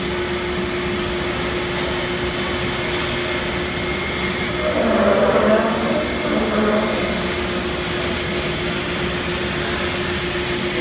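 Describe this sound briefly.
Gerber Sabre CNC router table running.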